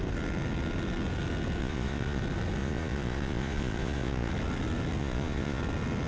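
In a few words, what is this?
motorcycle exhaust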